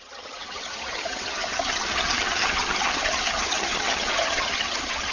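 Steady rush of running water, like a stream, with faint scattered ticks; it fades in at the start.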